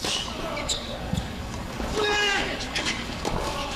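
A tennis ball struck with rackets during a point, starting from the serve: a few sharp pops about a second apart.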